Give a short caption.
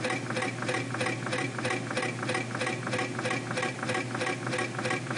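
MM-5 coffee-cup Stirling engine running on hot water.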